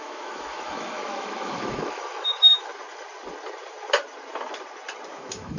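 Motor scooter riding up and coming to a stop: its engine grows louder to a peak about two seconds in, then falls away as it slows. There is a brief high squeak in the middle, and a few sharp clicks and knocks near the end as it is parked.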